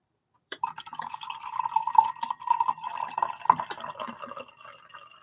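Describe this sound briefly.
Hot tea poured from a teapot into a ceramic mug.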